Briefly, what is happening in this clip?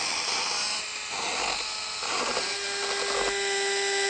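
Battery pruning chainsaw running with a steady high whine.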